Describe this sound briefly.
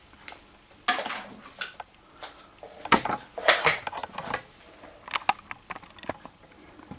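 Irregular short knocks, clicks and rustles in a small room: footsteps and handling noise as a handheld camera is carried up close.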